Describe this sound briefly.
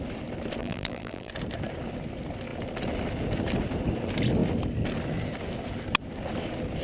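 Ibis mountain bike rolling fast down a dirt singletrack: tyres crunching over dirt and rock, with wind on the microphone.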